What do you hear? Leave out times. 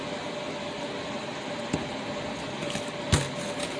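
Hands working a fluffy slime and pressing it onto a surface, giving a few knocks.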